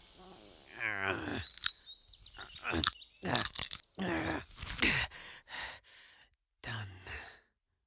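A voice making wordless sounds: a falling moan, then a string of short grunts and sighs that stops about seven and a half seconds in.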